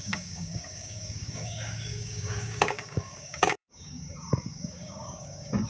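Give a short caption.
Fingers mixing rice and fish curry on a steel plate: scattered light clicks and taps against the metal.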